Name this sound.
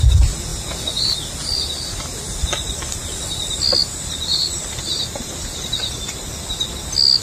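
crickets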